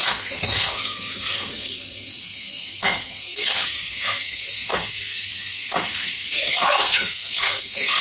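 Long flat metal spatula scraping and stirring potato curry around a metal kadai in irregular strokes, with a light sizzle underneath. The curry is being cooked down until dry.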